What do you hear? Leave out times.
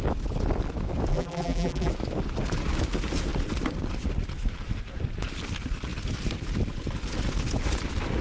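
Mountain bike descending a dirt trail: wind buffeting the camera microphone over tyres rolling on dirt, with the frame and chain knocking and rattling over bumps throughout.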